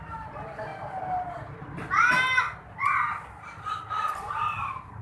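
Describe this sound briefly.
Rooster crowing.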